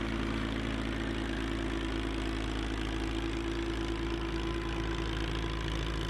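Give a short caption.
Fiat 615DT tractor's diesel engine running steadily under load while pulling a three-furrow plough.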